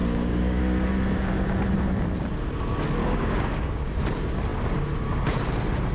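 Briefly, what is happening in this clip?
Polaris RZR XP 1000 UTV's parallel-twin engine running hard under racing load, heard from inside the cab, its pitch rising and falling again and again with the throttle over a steady rushing noise.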